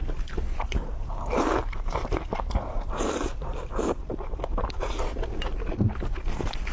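Close-miked eating: a steady run of wet chewing clicks and lip smacks, with several short, noisy slurps about two, four and almost five seconds in as food is sucked off chopsticks.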